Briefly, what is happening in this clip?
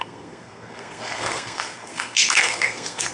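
Packaging crinkling and rustling as it is handled: two faint clicks.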